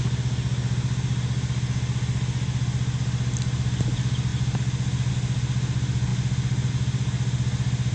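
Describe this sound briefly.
Steady low hum of an idling vehicle engine.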